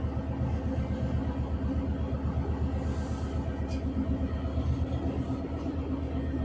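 Class 66 locomotive's EMD two-stroke V12 diesel engine running, a steady, fast-pulsing low rumble heard from inside the cab as the freight train rolls along.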